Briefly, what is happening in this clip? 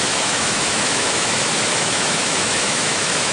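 Waterfall: a steady rush of water falling over rock ledges and splashing into a pool, its sound shifting a few times between falls.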